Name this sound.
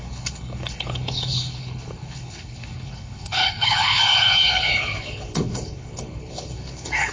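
rooster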